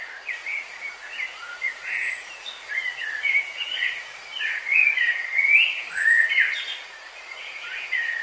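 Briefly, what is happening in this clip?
Several small birds chirping and calling, with many short, quick notes and sliding whistles overlapping throughout. A faint, steady high hiss lies underneath.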